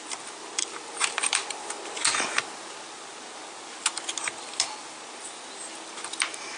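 Irregular light clicks and taps of metal on metal, the sharpest about two and four and a half seconds in, as an OS Max 21 model engine is shifted and set against its mount on a buggy chassis.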